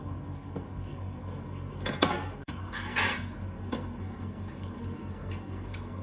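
Metal clattering and clinking on a bakery work bench where dough is being divided and weighed on a balance scale with a metal pan, in two short bursts around the middle. A steady low machine hum runs underneath.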